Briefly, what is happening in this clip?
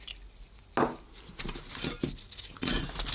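Irregular metallic clicks, clinks and clunks from the mechanism of a Facit C1-13 mechanical calculator worked by hand, its jammed, stiff parts being forced to move. A few knocks stand out.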